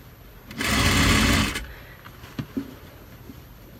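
Juki sewing machine running in one short burst of about a second, stitching a shirt's sleeve seam, followed by a few light clicks.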